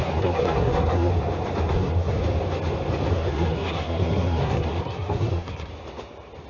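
Red Meitetsu electric commuter train passing over a steel girder bridge: a low rumble with wheels clicking over the rail joints. The sound falls away about five and a half seconds in, as the last car clears the bridge.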